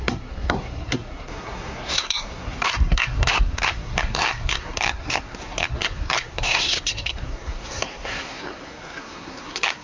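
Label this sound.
knocking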